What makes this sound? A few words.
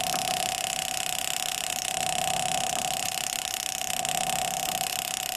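machine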